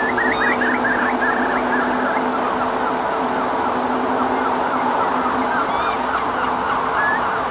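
A distant flock of birds calling: a continuous chatter of many short, overlapping chirping notes, faint, over a low steady hum.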